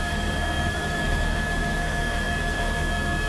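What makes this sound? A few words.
electrical hum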